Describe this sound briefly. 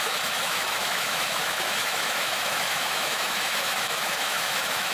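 Small stream sliding in a thin sheet down a sloping rock slab in a small waterfall: a steady, unchanging rush of water with little deep rumble.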